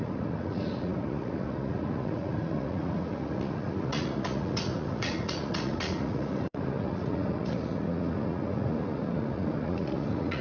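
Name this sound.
hammer on anvil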